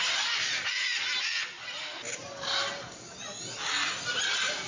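Macaws squawking: loud, harsh calls, a long stretch at first and then two more bouts.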